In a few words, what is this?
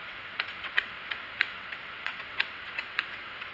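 wrench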